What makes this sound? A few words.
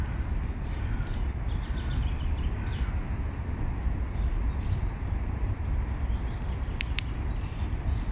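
songbird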